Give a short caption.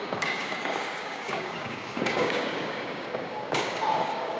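Sharp, irregular clicks and knocks from a fencing bout on a gym floor: blades meeting and fencers' feet stamping during advances and lunges.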